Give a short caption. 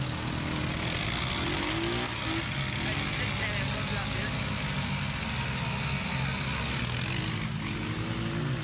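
Several ATV engines running and revving under load as a four-wheeler stuck in deep mud is pulled by a tow strap from two other ATVs.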